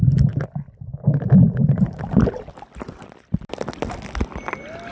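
Sea water sloshing and gurgling around a handheld camera as it moves between underwater and the surface while snorkeling. A muffled underwater rumble at the start breaks off into uneven splashes and knocks against the housing.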